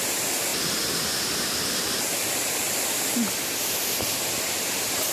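Steady rush of a waterfall and its shallow stream, an even hiss that does not let up.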